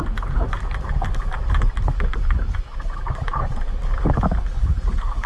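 Underwater sound picked up by a submerged camera: a loud, muffled rush of moving water with many small crackles and pops.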